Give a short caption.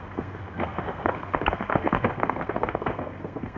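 Horses galloping: a dense, rapid clatter of hoofbeats that keeps changing in strength.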